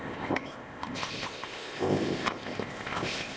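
Metal spatula clinking a few times against a steel wok over sizzling oil, the sizzle growing stronger near the end as raw pork pieces go into the pan.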